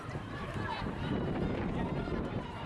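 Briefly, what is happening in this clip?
Spectators' voices talking and calling out at the trackside.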